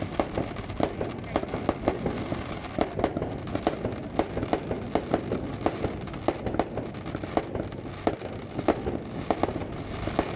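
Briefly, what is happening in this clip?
Fireworks display.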